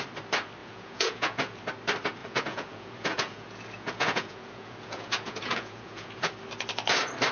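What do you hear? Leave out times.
Irregular sharp metal clanks and knocks from a Triumph GT6 front hub and suspension assembly being handled and worked apart on a steel-topped table.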